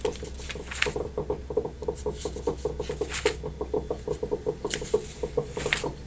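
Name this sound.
room tone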